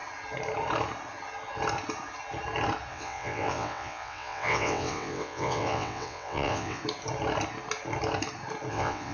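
Electric hand mixer running steadily, its beaters whisking milk into cake batter in a plastic bowl, with irregular clicks and scrapes of the beaters against the bowl.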